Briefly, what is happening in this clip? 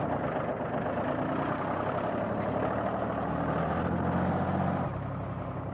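Farm tractor engine running steadily as its front-end loader fills a manure spreader.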